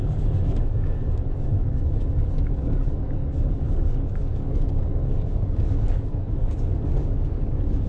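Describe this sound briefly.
A Fiat Ducato van's engine and road noise inside the cab while driving, a steady low rumble.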